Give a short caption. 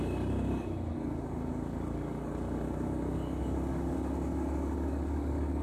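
Yamaha motorcycle engine running as the bike rides along at steady throttle, with road and wind noise.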